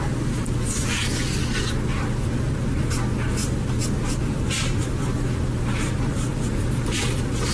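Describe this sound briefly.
Spectrum Noir alcohol marker being stroked across paper while colouring: many short, irregular scratchy strokes. A low steady hum runs underneath.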